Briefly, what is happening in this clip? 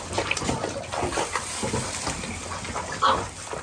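Dairy calves slurping and lapping milk from stainless steel bowls, an irregular run of wet sucking and smacking sounds.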